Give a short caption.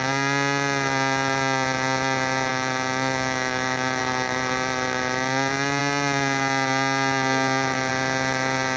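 Super Tigre glow-plug model airplane engine running on a test stand with a high, buzzing note.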